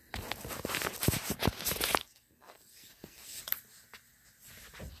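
Handling noise: a quick run of rustles and small knocks as toy cars and the filming phone are moved about over carpet, lasting about two seconds, then fainter scattered rustles and a couple of light taps.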